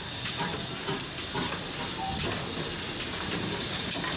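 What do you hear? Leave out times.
GWR 4200 class 2-8-0 tank locomotive No. 4270 passing slowly at close range, with a steady hiss of steam and scattered clanks and clicks from its running gear and wheels on the rails.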